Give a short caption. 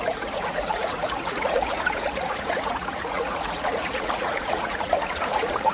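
Aquarium water trickling and bubbling from tank filtration and aeration, a steady crackling splash.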